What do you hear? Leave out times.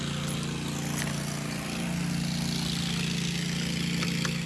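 A steady low engine-like hum that holds one pitch throughout, with a couple of faint ticks.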